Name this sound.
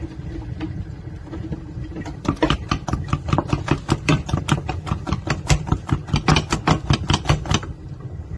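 stirring spatula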